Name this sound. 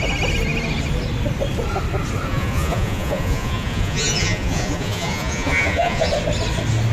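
chicken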